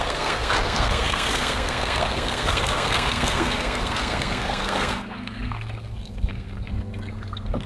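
Choppy lake water sloshing and lapping right at the microphone, with many small splashes. About five seconds in, the sound cuts suddenly to quieter water, with steady low tones underneath.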